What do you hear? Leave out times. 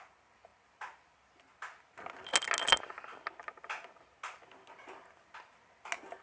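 Hands taking apart a stand fan's plastic switch housing and handling its rotary switch and wires: scattered clicks, taps and light plastic knocks, with a busier clatter late on.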